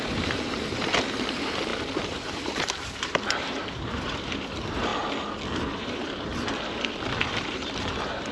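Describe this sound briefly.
Mountain bike riding a dirt trail: steady wind buffeting on the microphone with scattered clicks and rattles from the bike over rough ground.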